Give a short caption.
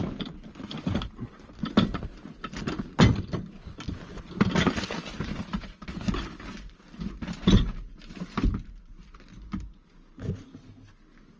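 Irregular knocks, scrapes and rustling from equipment being handled and shifted against wooden attic beams, with the rustle of a protective suit as someone crawls and moves about in a cramped space.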